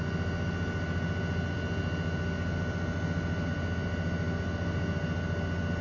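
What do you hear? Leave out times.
Volvo ABG8820B asphalt paver's diesel engine running at a steady speed.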